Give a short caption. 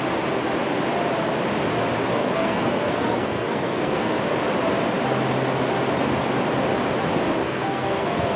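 A river in flood pouring over a low dam, a steady rushing of whitewater without a break.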